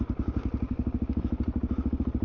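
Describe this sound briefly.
Single-cylinder four-stroke dirt bike engine running at steady low revs with a fast, even pulse while the bike rolls down a steep, loose descent.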